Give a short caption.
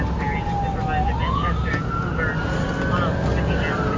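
Police car siren in a slow wail.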